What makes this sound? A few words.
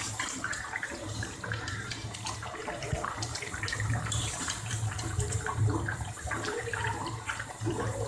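boiling curry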